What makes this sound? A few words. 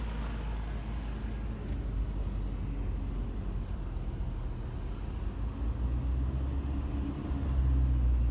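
vehicle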